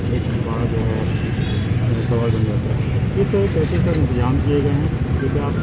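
People talking at a roadside over a steady low rumble of street traffic.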